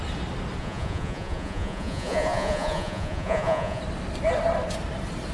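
A dog barking four times, each bark drawn out for about half a second, over a steady low background rumble.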